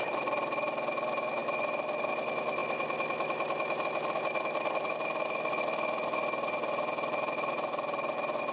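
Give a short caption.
Small milling machine's spindle starting suddenly and running steadily with a whine, while a single-point bit in a fly-cutter holder bores out a drilled hole in a metal part.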